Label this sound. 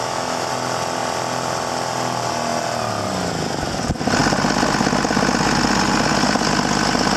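diesel engine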